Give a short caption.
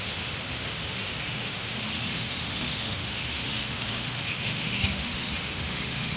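Outdoor rural ambience: a steady high-pitched insect drone.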